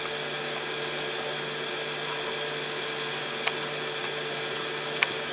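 Low steady hum of the 862D+ hot air station with its gun holstered, the blower fan running on to cool the heater before the unit cuts the air off. Two faint clicks about 3.5 and 5 seconds in.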